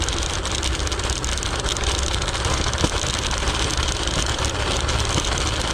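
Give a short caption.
Steady ride noise from a Segway Ninebot ES4 electric scooter in motion: a low wind rumble on the microphone with tyre and road noise, over the engine sound of street traffic.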